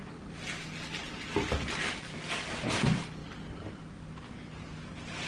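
Rustling and handling noises of a sneaker being turned over in the hands, with a couple of light knocks about one and a half and three seconds in.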